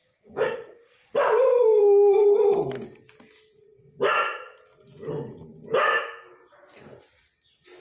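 Dog barking and howling: a short bark, then a long drawn-out cry falling in pitch for about a second and a half, then a few more barks.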